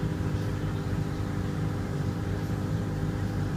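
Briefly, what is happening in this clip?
Steady low hum of large-aquarium equipment, the pump and filter motors, made of several fixed tones with a faint hiss over them.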